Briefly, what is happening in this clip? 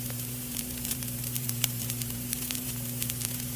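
Vinyl record surface noise.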